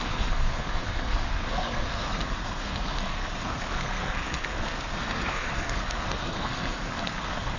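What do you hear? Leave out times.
Shallow water flowing and trickling steadily along a rocky bank, with wind rumbling on the microphone now and then.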